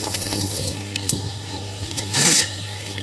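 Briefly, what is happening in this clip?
Freshly rebuilt foot-controlled engraving handpiece with a new body tube and piston, buzzing as its piston hammers the graver into a metal disc.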